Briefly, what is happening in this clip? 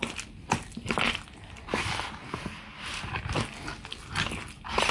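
Spoon stirring thick corn casserole batter in a disposable aluminium foil pan: irregular scrapes and clicks of the spoon against the thin foil.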